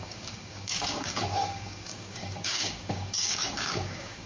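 A steel spoon stirring thick curry in a clay pot. It scrapes against the pot about four times, and the strokes come with wet squelching. The loudest stroke comes about three and a half seconds in.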